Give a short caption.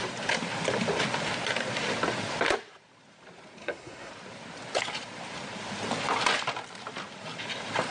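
Green bamboo poles knocking and clattering against each other and on stones as they are handled, with sharp hollow knocks scattered through, over the steady rush of a rocky forest stream.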